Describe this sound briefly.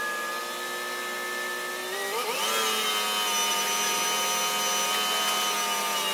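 A tree crew's heavy machinery engine running steadily.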